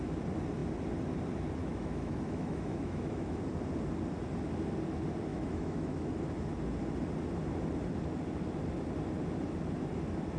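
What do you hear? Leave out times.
Steady cabin noise of a Boeing 737-400 on approach with flaps extended: a low, even rumble and rush of its CFM56 turbofan engines and the airflow, heard from a seat over the wing.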